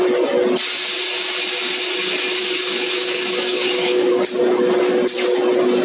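Steady hum of EPS foam production machinery, holding two tones. About half a second in, a loud hiss of escaping air or steam starts and lasts about three seconds. A few sharp clicks follow.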